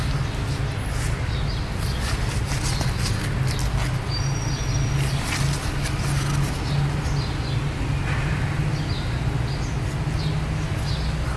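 Cucumber leaves rustling and crackling as a hand pushes through the vines, over a steady low hum, with a brief high bird chirp about four seconds in.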